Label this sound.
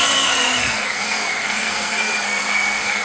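whirligig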